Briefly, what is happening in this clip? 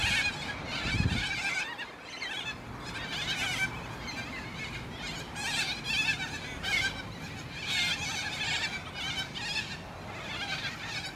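A large flock of corellas screeching, many harsh calls overlapping into a constant din.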